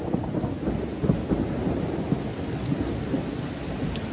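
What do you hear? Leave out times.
Heavy rain falling steadily.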